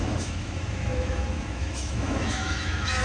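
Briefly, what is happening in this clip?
Paper core cutting machine running: a steady low motor hum.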